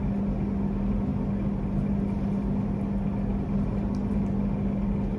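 A steady low electrical or mechanical hum with a faint hiss underneath, like a running appliance or fan. A couple of faint ticks sound about three and a half seconds in.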